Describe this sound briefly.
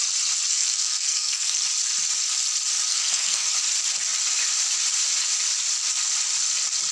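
Marinated chicken pieces deep-frying in hot oil in a pan: a loud, steady sizzle.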